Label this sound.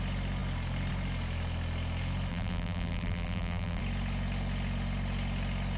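tractor engine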